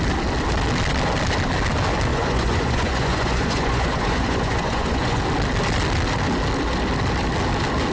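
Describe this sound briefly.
Gravity-racing cart coasting fast downhill: a steady rumble of its wheels rolling on rough asphalt, mixed with wind rushing over the microphone, with a thin steady whine underneath.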